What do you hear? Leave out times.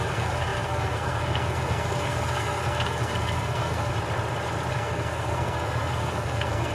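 New Holland combine harvester running steadily while cutting standing wheat: a continuous engine drone mixed with the whirr of the header and threshing machinery.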